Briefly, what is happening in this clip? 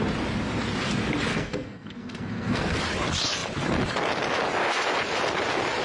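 Strong tornado wind buffeting a phone microphone.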